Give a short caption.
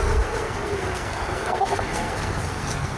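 Backyard chickens clucking quietly.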